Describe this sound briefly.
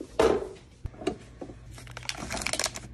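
Plastic candy bags and snack wrappers crinkling and rustling as they are torn open and handled, with candy poured into clear plastic organizer bins. Sharp knocks of plastic on plastic come a few times.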